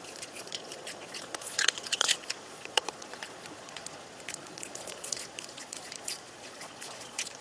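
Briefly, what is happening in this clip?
A cat chewing and crunching food, with irregular sharp crunches over a faint background hiss.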